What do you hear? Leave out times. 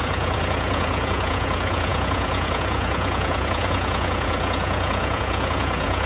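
1999 Caterpillar C12 inline-six diesel engine idling steadily.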